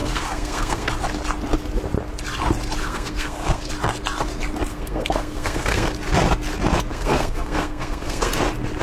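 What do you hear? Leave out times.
Shaved ice being chewed close to the microphone: a dense, continuous stream of crisp crunches, with a faint steady hum underneath.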